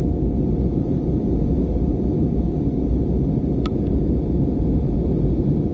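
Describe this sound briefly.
Steady low rumble inside the cabin of an Airbus A320-232 in flight after takeoff: its IAE V2500 engines and the airflow heard from a window seat over the wing, with a faint steady hum.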